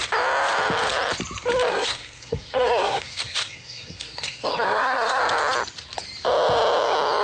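Parakeets giving a series of harsh, rasping calls, about five in all, the longest lasting about a second, with short gaps between them.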